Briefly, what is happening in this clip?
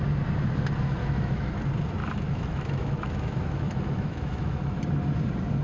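Floatplane's propeller engine running at low power, heard from inside the cockpit while taxiing on the water after landing.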